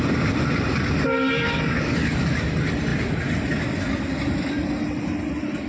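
Passenger train coaches rolling past on the next track, wheels clattering steadily over the rail joints, with a short horn blast about a second in; the rumble slowly fades toward the end.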